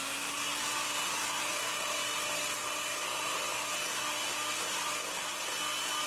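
Electric hand mixer beating cream cheese, sugar and sour cream in a stainless steel bowl: the motor comes up to speed right at the start, then runs at a steady whine.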